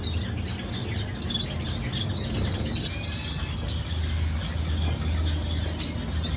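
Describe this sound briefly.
Many small aviary birds chirping and calling together: a continuous chatter of high chirps with repeated short curved calls.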